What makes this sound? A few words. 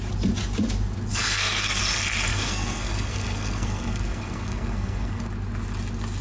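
frying egg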